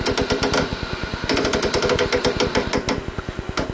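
Rapid clicking of an analog TV's channel tuning knob being turned through its detents, about ten clicks a second in two runs with a short pause between them, over the set's faint static hiss and a steady low buzz.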